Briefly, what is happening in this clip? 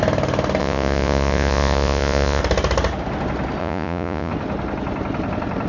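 Concrete mixer's engine running with a fast, knocking rattle.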